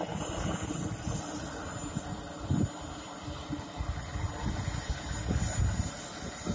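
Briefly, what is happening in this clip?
Evojet 220 model jet turbine whining at taxi power.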